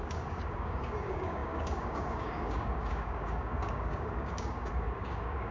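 Kittens crunching dry kibble: scattered sharp crunches over a steady low rumble of street noise.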